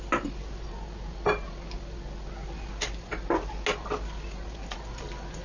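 A metal spoon clinking against glassware, a cut-glass mixing bowl, about five light, separate clinks with a short ring, while soft butter and oil are being stirred.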